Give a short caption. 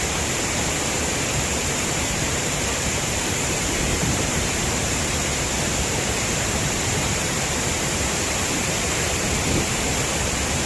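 Rushing stream tumbling over boulders below a waterfall: a steady, even rush of white water.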